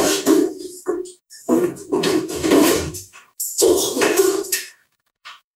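Four irregular bursts of rustling, scuffing noise in a small echoing space, each up to about a second and a half long, dying away about a second before the end.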